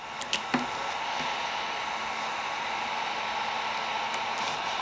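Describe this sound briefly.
A steel chisel clicking and scraping against wood as trim and veneer are pried off.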